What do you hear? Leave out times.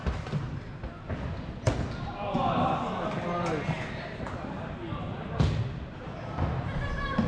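Rubber dodgeballs being thrown, thudding off players and bouncing on the court floor, several sharp hits scattered through, in a large indoor sports hall. Players are shouting and chattering throughout.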